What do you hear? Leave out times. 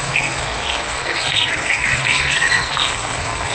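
Outdoor swamp ambience: a steady high-pitched insect drone.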